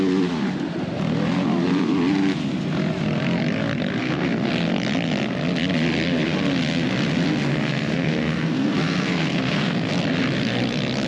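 Racing ATV engines revving hard, pitch climbing and falling again and again as the quads accelerate and shift around the motocross track, several engines overlapping.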